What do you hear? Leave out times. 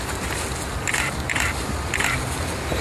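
Footsteps on grass: about six soft, short steps at irregular intervals over a faint steady outdoor background.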